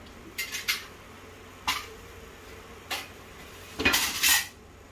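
Hand snips cutting a light-gauge steel ceiling channel (M-bar): sharp metallic snips and clinks, spaced a second or so apart, with a louder clatter of metal about three and a half seconds in.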